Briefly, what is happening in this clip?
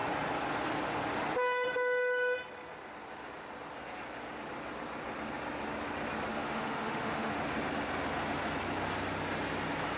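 Vintage Brockway heavy trucks driving past one after another, their engines running loud and steady.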